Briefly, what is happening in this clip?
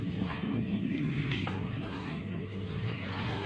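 Pond water splashing and trickling as azolla is scooped up in a plastic scoop and the water drains out of it back into the shallow pond.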